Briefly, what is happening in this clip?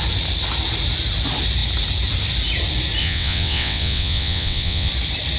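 Steady high insect chorus, cicada- or cricket-like, over a low rumble, with a few faint bird chirps.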